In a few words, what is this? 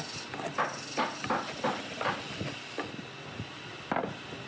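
hammer, bandsaw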